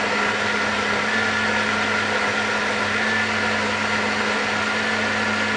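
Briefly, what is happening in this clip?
Countertop jug blender motor starting up.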